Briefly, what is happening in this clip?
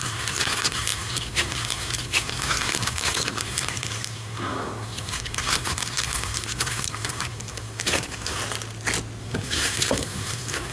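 Glossy slime mixed with sprinkles and beads being squished, stretched and folded by hand: a continuous run of irregular sticky crackles, pops and soft crunches.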